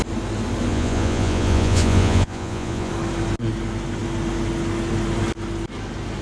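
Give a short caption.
Steady low machine-like hum and background noise, which changes abruptly in level and tone several times.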